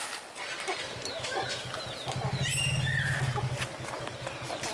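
Baby macaque giving one short high-pitched squeal about halfway through, over faint chirps and a low steady hum.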